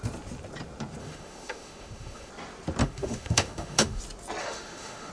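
Caravan overhead locker flaps being lifted open one after another: handling noise with a few sharp clicks and knocks of the flaps and their hinges about two and a half to three and a half seconds in.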